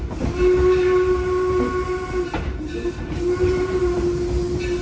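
Steam whistle of the 1873 Torch Lake locomotive blowing long blasts of about two seconds each with short gaps, over the low rumble and clacking of the train rolling along the track.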